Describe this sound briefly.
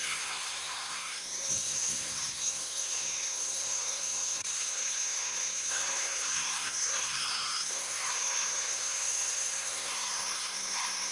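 Electric power carving chisel running with a high-pitched motor whine, its pitch dipping and recovering several times as the chisel bit is pushed into the wood.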